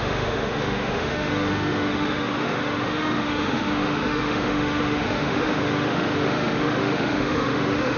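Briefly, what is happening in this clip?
Rotary lawnmower's small pull-start petrol engine running steadily at one even speed.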